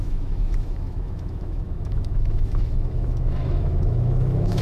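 Cabin sound of a 2020 Mercedes-AMG GLC63 S Coupe's twin-turbo V8 under a steady low road rumble. The engine note rises gradually over the last second or two as the car starts to accelerate.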